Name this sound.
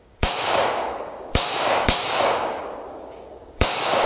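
gunshot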